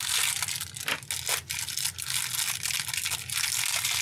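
Thin clear plastic bag crinkling and tearing as it is cut open with a hobby knife and pulled apart by hand, a run of sharp crackles with a couple of louder snaps about one and a half seconds in.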